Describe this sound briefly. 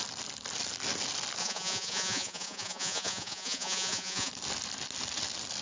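Thin clear plastic bag crinkling and rustling as hands open it and pull a folded shirt out.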